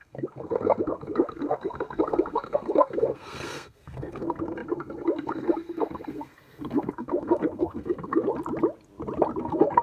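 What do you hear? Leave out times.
Air blown through a drinking straw into a glass of milk, a fast continuous bubbling gurgle.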